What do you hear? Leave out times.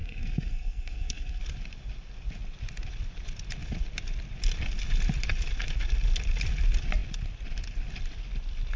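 Radon Slide Carbon enduro mountain bike descending a rough dirt trail: tyres rolling over dirt and stones, with repeated sharp knocks and rattles from the bike over bumps. Wind buffets the microphone throughout.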